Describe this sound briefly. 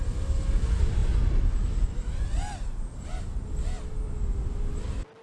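Motors and propellers of an HGLRC Sector 5 v2 6S FPV racing quadcopter whining as it spins up at takeoff.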